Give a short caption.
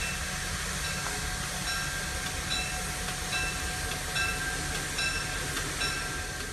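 A train running along the track: a steady rumble with steady tones and a regular clicking.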